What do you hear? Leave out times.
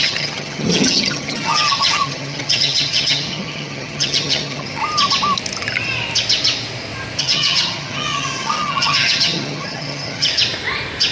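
Birds chirping.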